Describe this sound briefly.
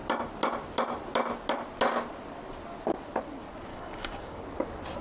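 A screwdriver being knocked to free a tight screw on a Suzuki Mehran carburettor body, where the float needle valve seat sits.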